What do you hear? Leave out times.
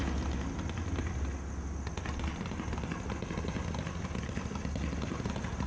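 98-shot combination roman candle barrage firing stars in quick succession: a rapid, irregular series of sharp pops over a steady low rumble.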